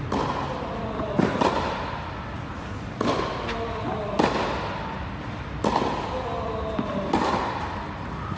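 Tennis ball struck back and forth by rackets in a rally, sharp hits about every one and a half seconds, echoing in an indoor tennis hall.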